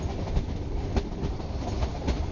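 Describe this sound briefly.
Meter-gauge train with a steady low diesel rumble and repeated wheel clatter over rail joints.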